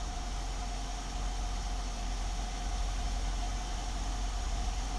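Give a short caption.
Single-engine propeller aircraft's piston engine and propeller droning steadily, heard from inside the cockpit, with a deep rumble and a steady hum.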